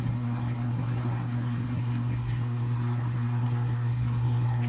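Steady low hum at one unchanging pitch, with no other events.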